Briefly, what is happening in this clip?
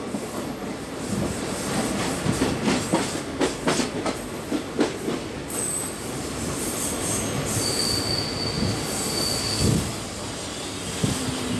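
Moving passenger train heard from its open door: wheels rumbling and clattering over rail joints, with high-pitched wheel squeal on curving track.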